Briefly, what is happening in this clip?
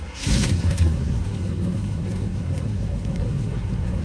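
Chevrolet Monte Carlo SS V8 engine starting.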